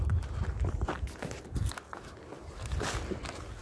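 Footsteps on a dry dirt trail: uneven steps with soft thuds and small crunches, fairly quiet.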